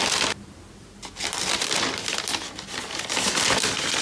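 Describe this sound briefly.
A large folded paper leaflet being unfolded and handled, the paper crinkling and rustling in irregular crackles.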